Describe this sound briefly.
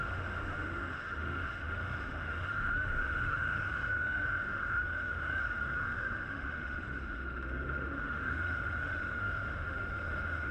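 Ski-Doo Tundra 250 LT snowmobile's two-stroke engine running under load through deep snow, its pitch rising and falling with the throttle.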